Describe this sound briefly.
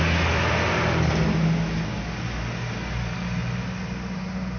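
Diesel trucks passing close on a road.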